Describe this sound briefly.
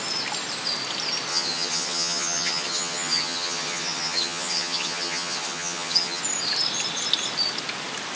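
Steady patter and trickle of water dripping and running in a wet forest.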